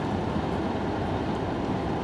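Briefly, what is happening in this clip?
Steady road and engine noise of a moving vehicle, heard from inside the cabin.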